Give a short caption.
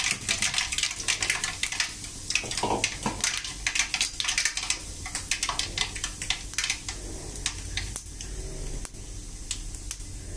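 Mustard seeds and urad dal spluttering in hot oil in an aluminium kadai.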